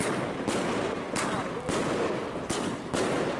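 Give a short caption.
Three Rainbow Twinkler fireworks cakes with 30 mm tubes firing together.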